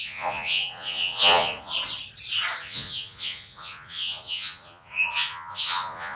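Small birds chirping and twittering in a dense, continuous chatter of short high calls.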